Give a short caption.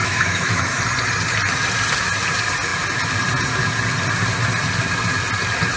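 Tap water running steadily into a sink, splashing over a puppy being washed under the stream.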